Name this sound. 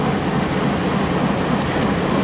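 diesel locomotive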